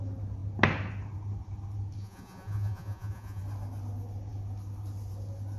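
A single sharp knock about half a second in, dying away quickly, over a steady low electrical hum.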